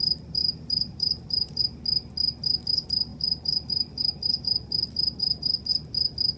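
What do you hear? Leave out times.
A cricket chirping at night.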